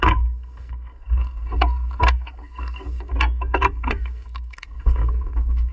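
Irregular crackles, snaps and knocks of dry brush and a mountain bike being pushed and lifted through it, over a steady low rumble of wind on the microphone.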